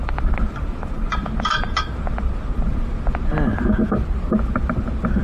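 Climbing hardware clicking and clinking lightly against a steel radio tower, with a short cluster of clinks about one and a half seconds in, over a steady low wind rumble on the microphone.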